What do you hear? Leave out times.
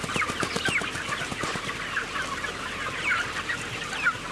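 A flock of broiler chickens peeping.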